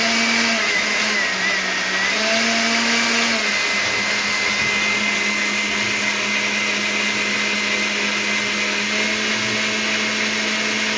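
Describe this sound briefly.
Motor base of a vintage Oster Regency Kitchen Center switched on and running with a steady whine.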